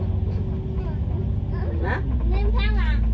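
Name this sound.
bus engine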